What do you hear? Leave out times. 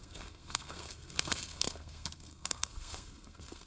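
Footsteps crunching through dry twigs, brush and fallen leaves, with sharp snaps of small sticks.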